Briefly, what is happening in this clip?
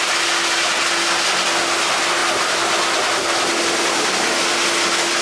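High-velocity pet grooming dryer running steadily, a loud even rush of air from its hose and nozzle over a constant motor hum, blowing loose undercoat out of a wet double-coated dog.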